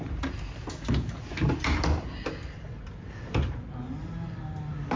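Hotel room door being unlocked and opened: a scattering of short clicks and knocks from the lock and handle.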